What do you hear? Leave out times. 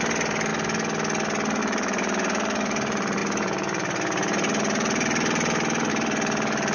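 Small wooden motorboat's engine running steadily under way, a constant drone with a high hiss over it.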